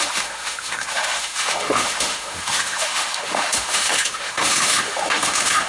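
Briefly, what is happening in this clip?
Shallow muddy water splashing and sloshing as hands and tools work through gravel and mud, with scattered sharp knocks of stones and tools.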